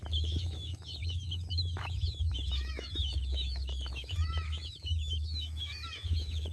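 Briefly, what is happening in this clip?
A flock of young chicken chicks peeping constantly, many short, high, falling peeps overlapping each other, over a low rumble.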